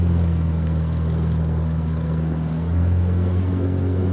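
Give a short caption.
Motorboat engine running steadily, its speed shifting up and down a few times.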